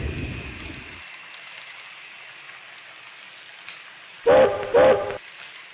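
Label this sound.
model train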